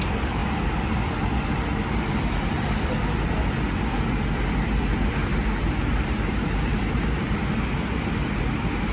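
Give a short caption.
Steady low rumble of an LA Metro P3010 light rail car's motors and wheels on the rails, heard from inside the car as it runs into a station.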